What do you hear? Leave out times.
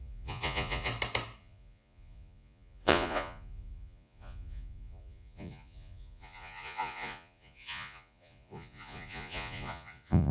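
Wire whisk clicking and scraping against a plastic mixing bowl while beating a batter.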